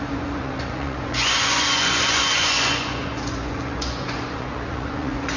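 Power drill driving a screw into a metal stud, one burst of about a second and a half. A steady low hum runs underneath.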